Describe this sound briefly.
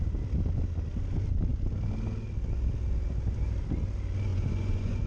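Yamaha Super Ténéré's parallel-twin engine running as the bike is ridden on a dirt forest road, with wind buffeting the microphone.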